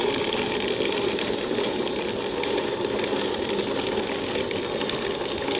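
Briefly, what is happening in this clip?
Metal tracks of a 1/6-scale radio-controlled Armortek Tiger I tank clattering and rattling over asphalt, with its electric drive motors running, as the hull drives.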